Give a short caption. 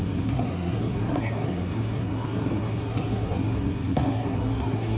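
Steady low hum of a fan running in a sports hall.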